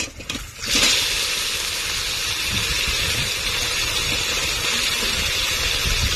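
Pieces of taro corm (kochur mukhi) tipped into hot oil in a pan: a few brief clatters, then a steady sizzle that starts about a second in.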